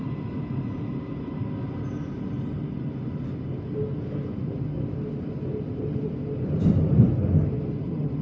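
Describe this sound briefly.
Cabin running noise of an MRT Blue Line metro train pulling out of an elevated station onto the viaduct.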